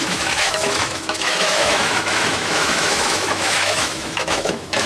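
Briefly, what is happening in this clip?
Ice in a boat's fish box crunching and clattering as a cobia is held and shifted about in it, over a steady low hum.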